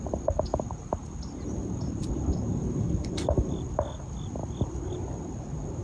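A steady high-pitched insect trill, like crickets, with a short run of evenly spaced chirps in the middle. A few sharp light clicks and knocks stand out, the loudest about half a second in and near the middle.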